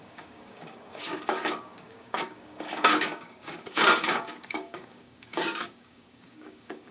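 Plastic Lego bricks clattering and scraping against an aluminium Coca-Cola can as it is worked out of a homemade Lego vending machine's opening by hand. There are about half a dozen short, irregular scrapes and knocks.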